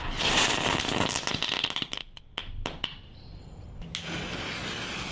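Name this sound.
firework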